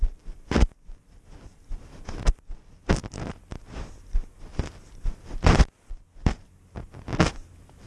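Irregular scratchy crunches and rustles, close up, from a cat walking with a GoPro strapped under its chin over snow and dead leaves, with its fur and whiskers brushing the camera.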